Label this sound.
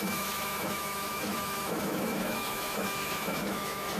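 electric motor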